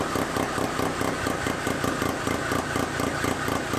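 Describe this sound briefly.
Arctic Cat Panther's 303 rotary (Wankel) engine running steadily and unloaded.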